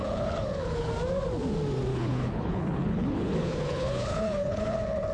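FPV racing drone's brushless motors whining with a buzzy, pitched tone that drops steeply about one and a half seconds in as the throttle comes off for a dive, then climbs back up as power is punched in again.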